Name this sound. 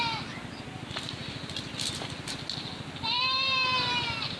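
animal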